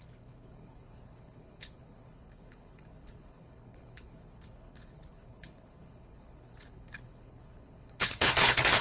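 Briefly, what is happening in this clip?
A few faint clicks as the layers of a V-Cube 4 (4x4 puzzle cube) are turned.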